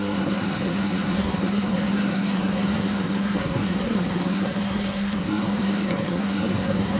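LG MG-583MC microwave oven running with its cover off: a steady mains hum from its high-voltage transformer and fan. It runs but does not heat, which the technician puts down to a faulty magnetron.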